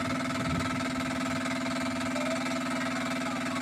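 A small engine running steadily at idle: an even, unchanging drone with a fast, regular pulse.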